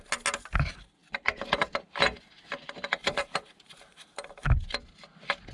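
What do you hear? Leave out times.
Irregular metallic clicks, taps and clinks of hand tools and engine parts being worked by hand.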